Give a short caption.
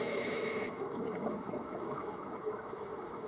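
A scuba diver breathing underwater through a regulator: a burst of exhaled bubbles followed straight away by a hissing inhale.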